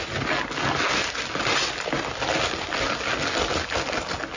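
Plastic packaging crinkling and tearing as it is pulled open by hand, an irregular run of rustles with sharp crackles, loudest nearly two seconds in and again about three seconds in.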